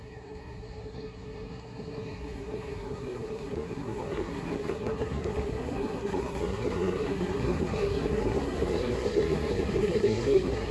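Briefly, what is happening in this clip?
A freight locomotive's air horn sounds for a grade crossing.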